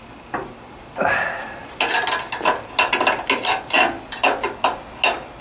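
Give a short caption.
Wrench and socket clicking and clinking against a welder's diode rectifier plate as a diode stud nut is checked and turned.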